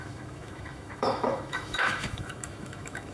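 Small metal wire whisk stirring a cornflour-and-water slurry in a small glass bowl, the wires clinking sharply against the glass a few times about a second in.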